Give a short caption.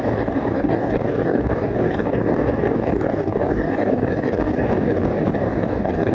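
Yamaha TW 125's single-cylinder four-stroke engine with an Akrapovic exhaust, running steadily at a constant cruising speed, with no revving up or down. Wind noise on the microphone runs under it.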